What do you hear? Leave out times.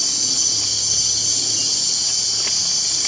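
Steady, high-pitched chorus of night insects, with a few scattered light clicks.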